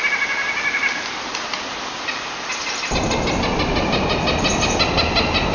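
Wild birds calling: a short call of quick pitched notes in the first second, then a rapid run of high chips and trills from about three seconds in. About three seconds in, the background hiss and low rumble step up as the audio switches from one recorder's microphone to the other.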